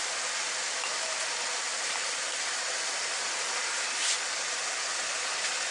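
Steady sizzle of diced zucchini, onion and carrot frying in a pan, with a couple of faint clicks.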